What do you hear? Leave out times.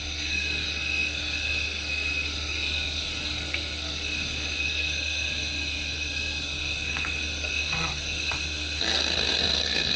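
Samsung WN310820A 1.08GB hard drive, a single-platter 4500 rpm IDE drive with a Nidec spindle motor, spinning with a steady low hum and a high whine.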